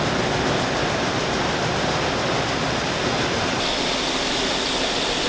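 Shelled corn pouring out of a green gravity wagon into the hopper of a red grain auger: a loud, steady rushing hiss of falling kernels. The hiss turns brighter about three and a half seconds in.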